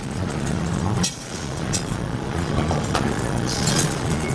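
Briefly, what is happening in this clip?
Steady rumble of road traffic, with light metallic clinks of steel spokes being handled and threaded into a bicycle rear hub.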